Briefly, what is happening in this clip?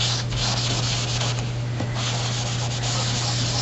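Folded paper towel rubbed back and forth over pigment-inked vellum cardstock, buffing and blending the ink: a steady, even scratchy rubbing over a constant low hum.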